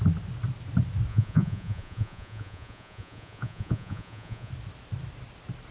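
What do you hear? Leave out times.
Irregular knocks and thumps of footsteps and bumps on a fishing boat's deck as a person moves about on board.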